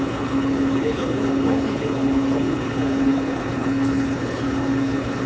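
Steady electrical hum of a stationary Eizan Electric Railway railcar's onboard equipment running at the platform.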